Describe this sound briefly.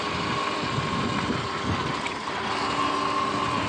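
Sur-Ron X electric dirt bike riding along, its motor and drivetrain giving a steady whine whose pitch wavers with speed, over wind and tyre noise.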